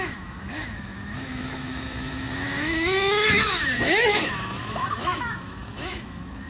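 Glow-fuel engine of an XTM X-Cellerator RC monster truck, running on methanol and castor oil with no nitro. Its revs climb steadily, then drop and rise sharply twice as the throttle is blipped, which is the loudest part, before it settles back.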